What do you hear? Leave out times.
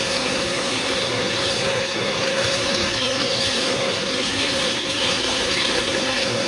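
Vacuum cleaner running steadily, its motor giving a constant hum and whine over the rush of suction, with faint scattered crackles of crunchy debris being picked up.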